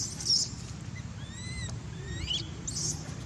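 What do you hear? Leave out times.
Baby macaque crying in distress.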